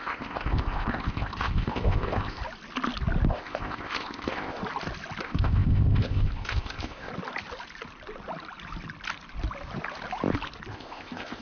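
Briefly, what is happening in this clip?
Kayak paddling on calm water: the paddle blades dip and splash in turn.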